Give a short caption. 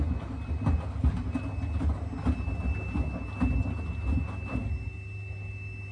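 Miele W4449 front-loading washing machine washing on its Hygiene 60°C programme.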